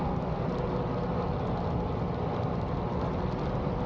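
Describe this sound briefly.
Mini jet boat's supercharged Sea-Doo engine running under way, its note rising and falling several times as the throttle changes.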